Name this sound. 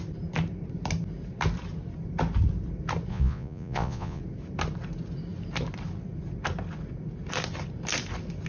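slime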